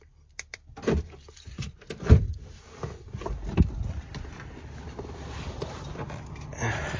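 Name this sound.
keys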